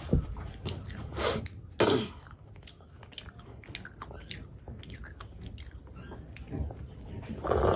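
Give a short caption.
Close-miked chewing and biting of curried meat: wet mouth smacks and sharp crunches at an uneven pace.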